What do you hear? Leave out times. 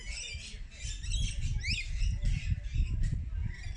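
A flock of rainbow lorikeets chattering and screeching, many shrill calls overlapping.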